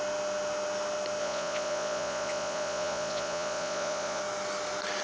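Steady electrical hum and hiss of background room tone with a thin steady tone in it, broken by a few faint ticks.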